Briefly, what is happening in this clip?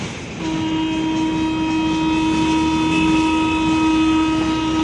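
Indian Railways WAP-4 electric locomotive horn: a short blast.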